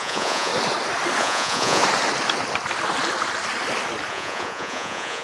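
Small lake waves lapping against a pebble shore and the posts of a wooden dock, a steady splashing wash.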